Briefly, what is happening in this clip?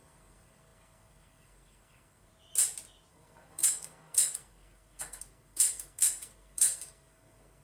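Royal manual typewriter being test-typed with one finger after restoration. Each key sends its typebar against the platen with a sharp clack. The strikes come slow and irregular.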